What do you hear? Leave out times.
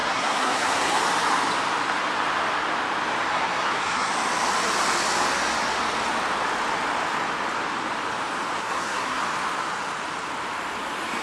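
Busy city road traffic.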